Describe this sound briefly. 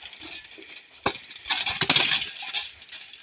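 Steel plate armour and weapons clanking and clinking as two armoured fighters strike and grapple: a fast, irregular run of sharp metallic knocks.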